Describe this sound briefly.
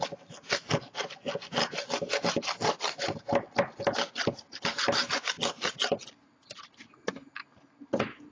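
A metal scraper prying and scraping 3D-printed plastic support off a print and its perforated print bed.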